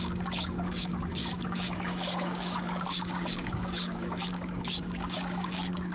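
A stream of water pouring and splashing onto the water surface beside the boat's transom, in quick pulses about three a second, over a steady low hum.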